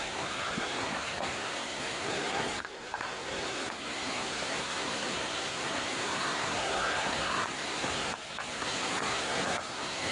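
Steady rushing of a rainforest waterfall and its river, growing slightly louder toward the end, with a few sharp clicks.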